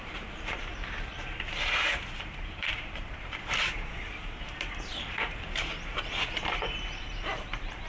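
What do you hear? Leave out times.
Paper seal being peeled and torn off a small cardboard box, with rustling and scattered light clicks of cardboard as the box is opened.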